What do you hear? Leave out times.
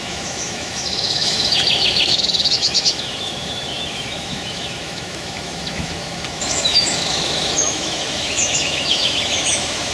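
Outdoor garden ambience with birds giving short high chirps and trills on and off.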